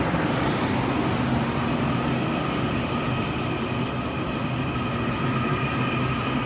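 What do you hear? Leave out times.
Taiwan Railways EMU500 electric commuter train at the platform, running with a steady electrical hum, as it gets under way.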